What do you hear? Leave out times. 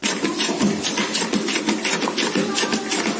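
Fingers patting and pressing soft dough flat on a greased steel plate.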